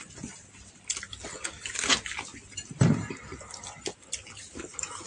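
Close-up eating of fried chicken: irregular wet mouth clicks and smacks from chewing and from fingers at the lips.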